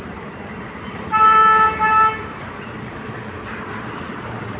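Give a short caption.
Street traffic running steadily.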